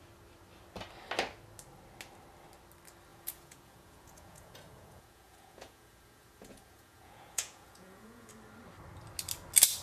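Snips and clicks of small hand tools, red-handled wire cutters among them, working thin wire and tiny connector pins, with a louder sharp click near the end.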